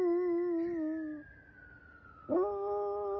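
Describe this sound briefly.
Samoyed dog howling along with a wailing siren: three long howls, each starting with a quick rise and wavering as it fades. The siren's slow rise and fall runs fainter underneath.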